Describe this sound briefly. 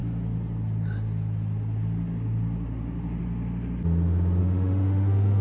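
Chevy Colorado pickup's engine running, heard from inside the cab while driving.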